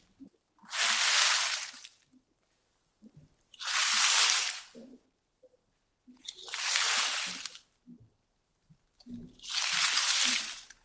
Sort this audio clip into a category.
Sound effects > Natural elements and explosions